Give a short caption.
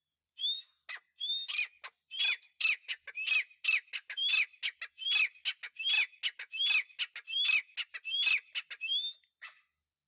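Grey francolin calling.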